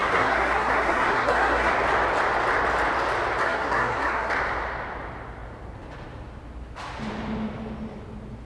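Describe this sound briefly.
Audience applauding in a large, echoing cathedral after an organ piece.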